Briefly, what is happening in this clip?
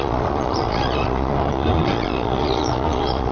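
Small birds chirping, with many short, sharp calls scattered all through, over a steady background rush of outdoor noise.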